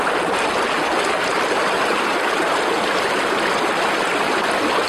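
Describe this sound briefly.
Shallow forest stream running over rocks: a steady, unchanging rush of flowing water.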